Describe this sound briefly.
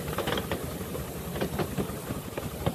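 Miniature steam locomotive running along a small-gauge track, heard from the car behind it: a steady steam hiss over the rumble of the cars, with irregular sharp clicks from the wheels on the rail joints.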